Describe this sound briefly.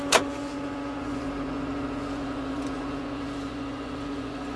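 Farm tractor engine running steadily, heard from inside the cab while the front loader lowers a round hay bale into a ring feeder.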